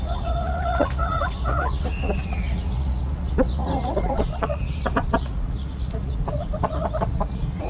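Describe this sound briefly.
Chickens clucking: a run of short, repeated calls, with sharp clicks and a low rumble underneath.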